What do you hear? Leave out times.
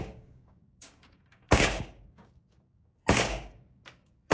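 Beretta 92 FS 9mm pistol fired shot after shot, about two dozen sharp reports each ringing briefly off the walls of an indoor range.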